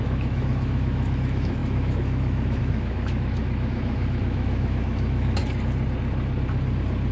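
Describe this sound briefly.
Small motorboat's engine running at a steady cruising speed, a low even drone with water washing past the hull.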